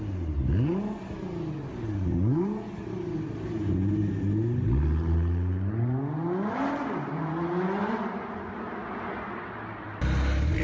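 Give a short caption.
BMW E82 135i's turbocharged straight-six, tuned and fitted with a modified post-cat exhaust and performance rear silencer, revved repeatedly at standstill: quick blips that rise and fall, with sharp cracks as the revs drop.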